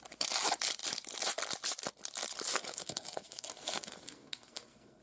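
A Panini Mosaic baseball hobby pack's wrapper being torn open and crinkled in the hands: a rapid, irregular crackling that stops about four and a half seconds in.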